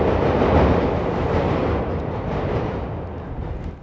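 Chicago 'L' elevated rapid-transit train passing, a steady rushing rumble of wheels on the track that gradually fades as it moves off.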